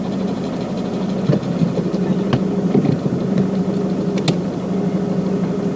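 Car engine running steadily at low speed on a rough dirt track, with a few sharp knocks as the car jolts along, the loudest one late on.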